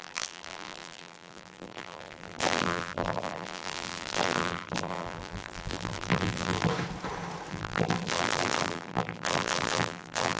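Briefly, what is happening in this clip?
Rifle fire from AR-15-style carbines. A few scattered shots come first.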